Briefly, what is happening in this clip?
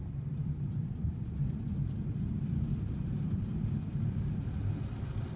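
Automatic car wash machinery running, heard muffled from inside the car's cabin: a steady low rumble.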